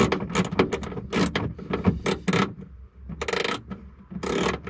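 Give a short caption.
Quick clicks and knocks of a ratchet wrench and metal and plastic parts being handled as bolts are turned.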